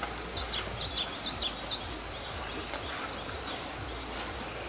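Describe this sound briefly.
Outdoor rural ambience: birds chirping in short calls over a steady high-pitched insect drone.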